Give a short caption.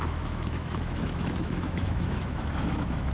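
Four-wheel-drive vehicle's engine labouring at low revs, its pitch rising and falling.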